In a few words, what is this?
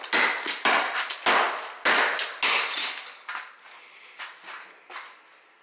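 hammer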